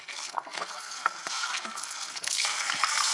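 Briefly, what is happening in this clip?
Water from a garden hose running into a yacht's deck water-tank fill, with a steady hiss and gurgle as the empty tank fills.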